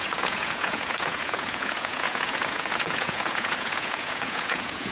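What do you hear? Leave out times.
Rain falling on a one-touch tent, a dense patter of drops striking the fabric.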